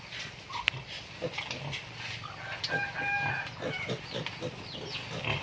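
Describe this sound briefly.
A wild boar sow and her striped piglets grunting and rustling at feeding, a steady run of short grunts and clicks.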